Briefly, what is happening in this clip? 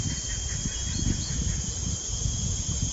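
Tropical forest ambience: a steady high insect drone with short repeated bird chirps.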